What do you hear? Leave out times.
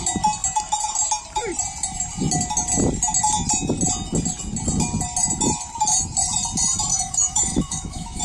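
Bells worn by a large flock of goats and sheep, jingling and clanking busily as the animals move.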